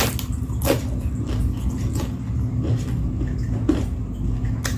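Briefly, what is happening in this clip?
Close-up crunching bites and chewing of crispy battered fried tempeh (tempe goreng), heard as separate sharp crunches.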